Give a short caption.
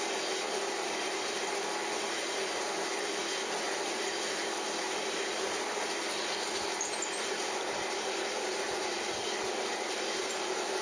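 Clay brick extrusion machine running steadily, with an even mechanical noise that does not let up.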